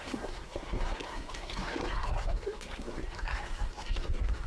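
Double-bladed kayak paddle dipping into the water stroke after stroke, with splashing and water dripping off the blades.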